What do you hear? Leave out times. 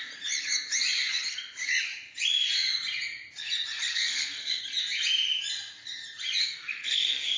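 Cockatiels chirping and calling in a dense, rapid stream of high chirps, broken by a few short pauses.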